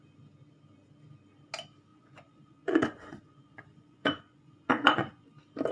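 Small glass spice jar knocking and clinking against hard surfaces as ground ginger is shaken out of it onto a glazed terracotta dish. About seven short knocks and clatters start about one and a half seconds in, and the loudest comes near the end.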